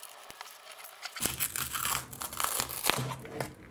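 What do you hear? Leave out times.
Peel ply and white breather fabric being pulled and torn off a freshly cured carbon-fibre part in its mould.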